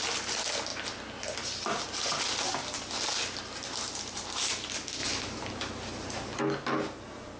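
Thin plastic wrapping crinkling and rustling as the drone's remote controller is unwrapped by hand, with small clicks. Two short bits of voice come near the end.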